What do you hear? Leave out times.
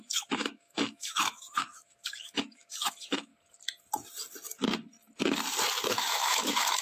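Crushed ice being chewed, a rapid run of crisp crunches.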